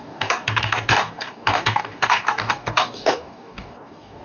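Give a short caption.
Typing on a computer keyboard.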